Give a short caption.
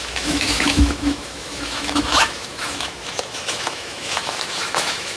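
Fabric rustling and swishing as a hoodie is pulled on over the head and straightened.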